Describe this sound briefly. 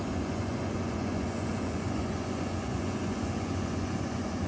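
Diesel engine of a Kobelco SK380 crawler excavator running steadily as the machine drives down off a lowbed trailer.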